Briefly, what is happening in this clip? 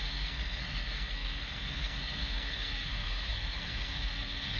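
Motorcycle riding at highway speed.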